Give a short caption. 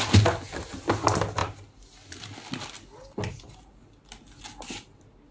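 Handling noise of a suede and leather handbag being moved and turned over.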